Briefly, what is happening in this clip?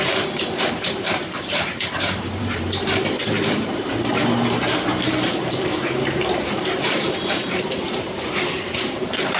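Close-miked eating with the hands: fingers mixing and squeezing rice and curry on a plate, with chewing and many small wet clicks and smacks.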